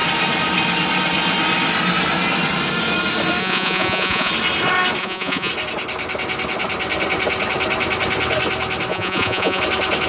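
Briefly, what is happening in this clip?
Large circle sawmill blade sawing boards from a log, a loud continuous whine and rasp of the blade in the wood.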